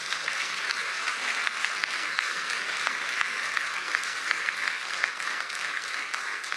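Audience applauding, a steady patter of many hands clapping that dies away near the end.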